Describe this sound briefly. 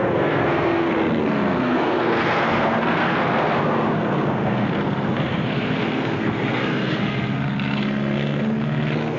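Propeller warplane engines running loud and steady.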